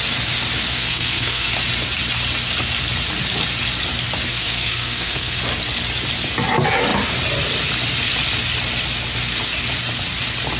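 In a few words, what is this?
frying fish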